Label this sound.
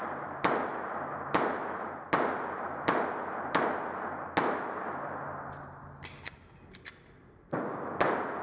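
pistol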